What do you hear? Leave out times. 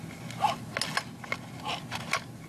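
Irregular sharp clicks and ratcheting from the exposed clutch and flywheel parts of a small four-stroke engine that is not running.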